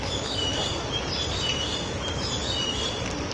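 Steady rushing outdoor noise with a few faint, short high-pitched chirps or squeaks scattered through it.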